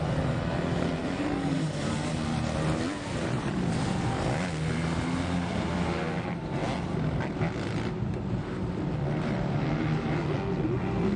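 Motocross dirt bike engines running on the track, their pitch rising and falling repeatedly as the riders rev and shift.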